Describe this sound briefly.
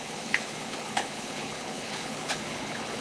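Kitchen knife tapping and clicking against a cutting board during fish preparation.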